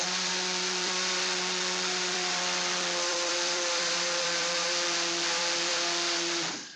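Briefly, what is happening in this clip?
Handheld stick blender running in a bowl of thick base gravy, a steady high motor whine.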